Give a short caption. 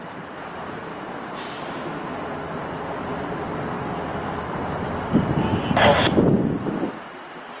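Diesel-electric freight locomotive engines running as a two-unit lash-up pulls a cut of covered hoppers slowly through the yard.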